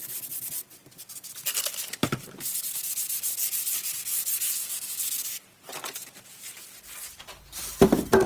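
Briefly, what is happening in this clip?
Rapid back-and-forth hand sanding of a handsaw's steel plate with sandpaper, taking off rust.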